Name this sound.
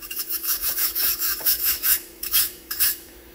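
wire brush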